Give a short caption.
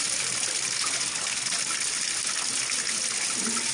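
Water running continuously, a steady even rush with small splashes scattered through it.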